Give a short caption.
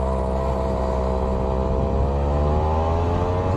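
Rotax Max kart's two-stroke engine heard on board at racing speed.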